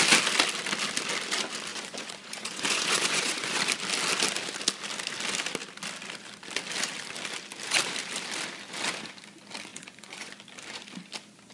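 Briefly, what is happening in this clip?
A large plastic bag of tortilla chips crinkling and crackling as a baby's hand grabs and paws at it. The crinkling comes in uneven bursts.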